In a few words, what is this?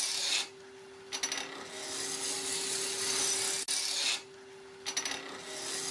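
wood lathe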